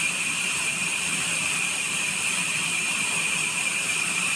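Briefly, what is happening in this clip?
Sawmill band saw running steadily as a neem plank is fed through its blade, with a continuous high-pitched whine over the noise of the cut.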